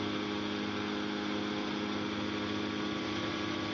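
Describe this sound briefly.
Challenger II light-sport aircraft's engine and propeller running steadily at cruise power in flight.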